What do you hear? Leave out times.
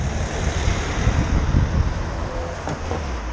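Wind rushing over the camera microphone, with road noise, fading steadily as the bicycle slows almost to a stop.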